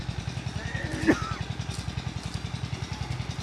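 A small engine running steadily with a low, even pulse. A short gliding call sounds once, about a second in.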